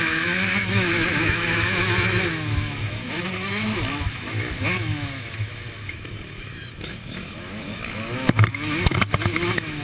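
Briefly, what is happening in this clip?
Onboard sound of a two-stroke Suzuki RM motocross bike racing: the engine revs up and drops back again and again through the corners and gear changes, with a few sharp knocks from the bike hitting bumps.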